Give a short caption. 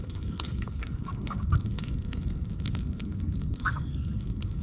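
Brush-pile fire crackling and popping, over a low rumble of wind on the microphone.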